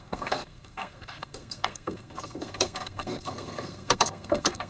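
Ratchet clicking in a run of sharp, unevenly spaced clicks as the 8 mm bolt holding the clutch cable bracket to the frame is backed out.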